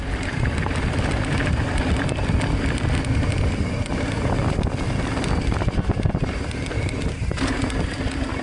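Wind buffeting the action camera's microphone over the steady rumble of mountain-bike tyres rolling across sand and then a dirt trail.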